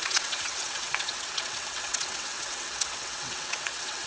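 Corn tortilla wedges deep-frying in oil at about 350 °F in a saucepan: a steady sizzle with scattered small crackling pops.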